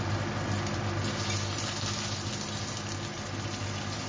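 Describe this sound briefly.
A steady low hum with a few sharp metal clinks of cookware.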